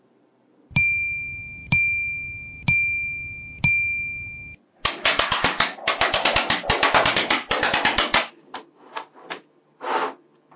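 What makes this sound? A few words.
magnetic balls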